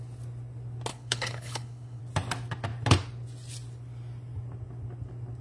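Plastic clicks and knocks as an ink pad case is opened and a clear stamp on an acrylic block is handled on a wooden tabletop, the loudest knock about three seconds in. A low steady hum runs underneath.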